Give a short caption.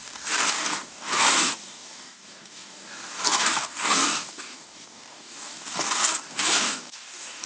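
A man working out with a car tyre in snow: short rushes of breath and crunching noise come in groups.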